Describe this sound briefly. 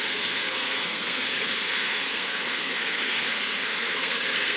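Steady hiss of oil refinery plant.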